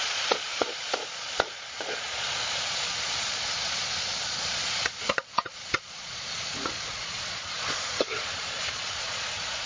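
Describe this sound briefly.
Garlic and chillies frying in oil in a wok, stirred with a metal spatula that clicks and scrapes against the pan.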